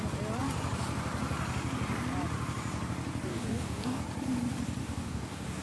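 An engine running steadily, a low drone with a fast, even pulse, with faint voices over it.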